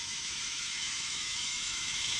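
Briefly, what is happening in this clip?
Racing kart's two-stroke engine heard onboard at full throttle, its revs climbing steadily along the straights and falling away as it brakes for corners.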